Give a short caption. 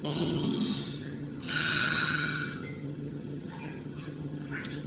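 A person breathing audibly: three short breaths or sniffs with pauses between, over a low steady background hum.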